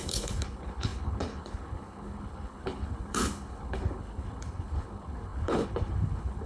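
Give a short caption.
LEGO plastic bricks clicking and tapping as tiles are pressed onto a LEGO canoe hull and handled on a tabletop.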